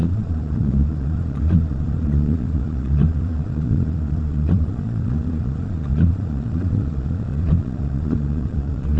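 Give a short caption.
Low, steady rumble inside a stationary car with the engine running, while gusty wind buffets it in a rainstorm and the windshield wipers sweep with faint knocks.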